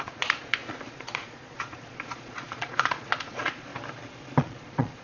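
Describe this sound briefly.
Irregular light crinkles and clicks as a foil pouch of chunk light tuna is handled and emptied into a skillet.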